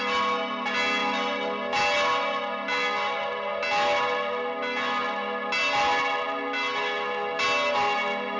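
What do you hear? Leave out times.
Several church bells swinging in a steel bell frame, ringing together as a continuous peal, their strokes overlapping and each one ringing on into the next.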